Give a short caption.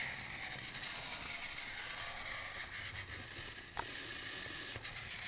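A TrackMaster Skarloey battery-powered toy engine running on plastic track: a steady whir from its small motor and gears, with fine clicking from the wheels on the track.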